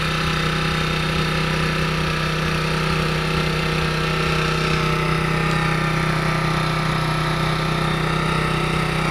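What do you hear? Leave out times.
Two-stage walk-behind snowblower's small petrol engine running steadily under load as its auger and impeller chew through deep snow and throw it out of the chute.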